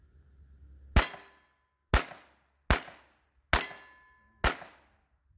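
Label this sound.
pistol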